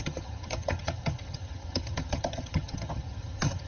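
Typing on a computer keyboard: a run of irregular keystrokes, with one much louder key press about three and a half seconds in.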